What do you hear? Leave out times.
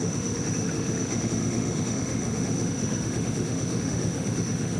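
Boat engine running steadily, a continuous low rumble, with a faint steady high-pitched tone above it.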